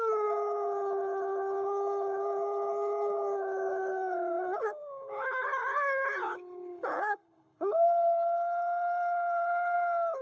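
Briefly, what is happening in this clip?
White wolf howling: long, drawn-out howls held on a steady pitch, often with two notes sounding at once.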